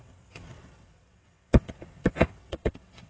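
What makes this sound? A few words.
keyboard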